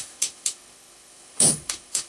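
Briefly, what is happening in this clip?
Hand hammer blows on a red-hot steel axe head on an anvil, some landing on a handled punch held against the hot steel; several blows leave a bright metallic ring.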